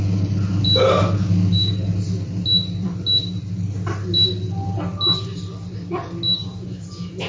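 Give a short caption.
Pot of wild greens boiling under a glass lid on a glass-top electric hob: a steady low hum.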